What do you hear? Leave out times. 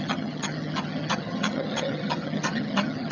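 Vertical lathe running, its table turning a large workpiece.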